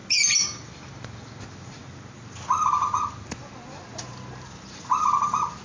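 Caged zebra dove (perkutut) cooing: a short sharp high note just after the start, then two rhythmic, stuttering coos about three and five seconds in, repeating about every two and a half seconds.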